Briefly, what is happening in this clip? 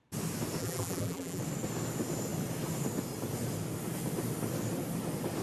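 A train passing close by.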